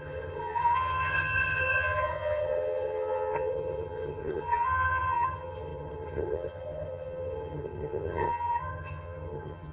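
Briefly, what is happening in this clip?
Two domestic cats facing off and yowling at each other in a threat display before a fight.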